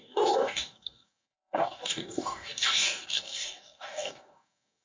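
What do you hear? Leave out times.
A bare hand mixing rice with kholar beans and wet chutney on a plate.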